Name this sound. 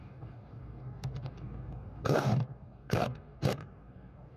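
socket wrench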